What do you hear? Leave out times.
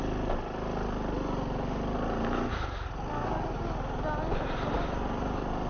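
Motorcycle engine running steadily at low revs.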